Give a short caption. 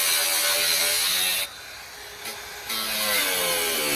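Cordless angle grinder cutting into the steel wall of a grain dryer tube, a continuous whine whose pitch sags and recovers as the disc bites into the metal.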